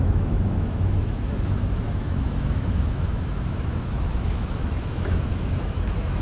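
Wind rumbling steadily on the microphone of a camera on a moving bicycle, with surf washing on the beach and a hiss that swells in the middle.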